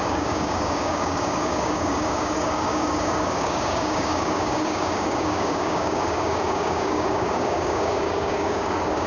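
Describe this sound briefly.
MTR M-Train metro carriage in motion, heard from inside the car: a steady rumble of wheels on rail.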